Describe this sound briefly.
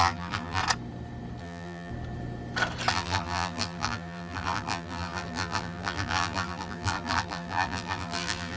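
Small clicks, taps and rustles of stiff hookup wires being handled and pushed about inside an aluminium amplifier chassis. They come in three spells with pauses between them.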